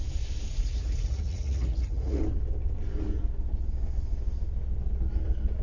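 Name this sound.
running water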